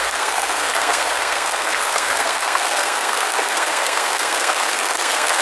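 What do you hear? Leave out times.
Steady rain falling, an even hiss of drops with a few sharper drip ticks scattered through it.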